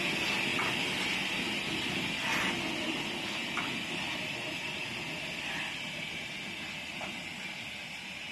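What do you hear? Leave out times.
BR Standard Class 4MT 2-6-4 tank steam locomotive running along the platform, with a steady hiss of escaping steam and a few sharp clanks. It fades steadily as the engine draws away.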